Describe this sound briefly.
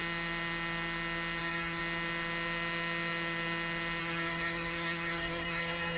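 Airstar Mongoose RC helicopter in flight, its powerplant and rotor running at a steady pitch, heard close up from a camera strapped to its nose.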